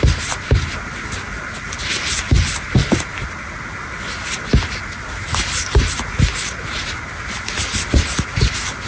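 Crochet hook and yarn being worked by hand: faint rubbing of yarn and fingers, with about a dozen soft, irregular taps and knocks as the hook and work are handled.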